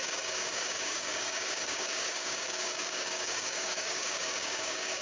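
Portable band saw running steadily while it cuts the excess shank off a blind rivet held in vise grips.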